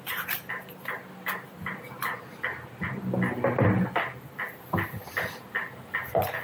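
Cardboard packaging being handled and set down on a wooden table, with rustling and a knock about three and a half seconds in and another sharp knock later on. A light, regular ticking, about two to three ticks a second, goes on the whole time.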